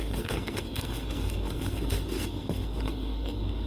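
Paper pages and card tags of a handmade junk journal rustling as hands turn and handle them, with a few small clicks and taps.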